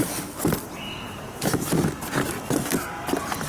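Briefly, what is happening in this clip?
Irregular clicks, taps and light knocks of handling close to the microphone, as the camera and sneakers are moved about.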